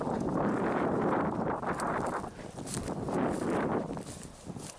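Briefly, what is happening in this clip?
Gusting wind buffeting the microphone in swells and lulls, with dry grass and brush rustling and crackling as they are walked through.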